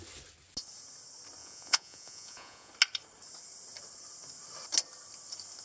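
Switches clicking as a converted electric Suzuki Jimny is powered up. A click about a second in brings on a steady high-pitched electrical whine, and three sharp clicks follow over the next few seconds.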